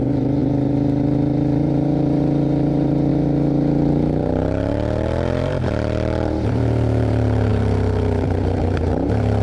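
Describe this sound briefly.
Motorcycle engine running at road speed, its note sinking and climbing again several times as the throttle is rolled off and reopened through gear changes.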